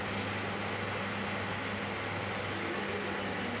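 Steady background hum and hiss from a running machine, with a low buzz that holds level and pitch throughout.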